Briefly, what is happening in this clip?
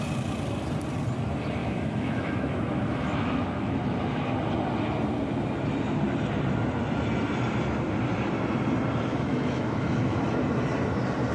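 Twin CFM56 turbofan engines of a Boeing P-8 Poseidon on landing approach with gear down: a loud, steady jet drone that holds the whole time.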